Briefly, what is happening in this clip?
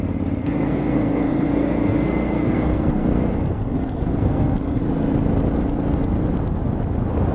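KTM 950 Adventure's V-twin engine running on the move, heard from the rider's seat, its pitch rising and falling in steps as the throttle and gears change, over a steady rumble of tyres on a dirt track.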